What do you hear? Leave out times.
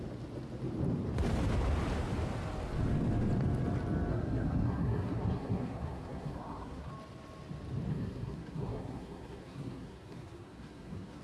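Steady rain.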